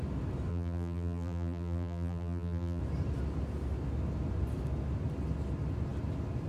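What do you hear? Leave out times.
Airbus A320 cabin noise in flight.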